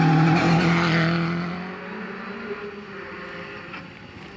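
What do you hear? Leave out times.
Rally cars on a gravel stage, engines revving hard and dropping back again and again through gear changes as each car passes.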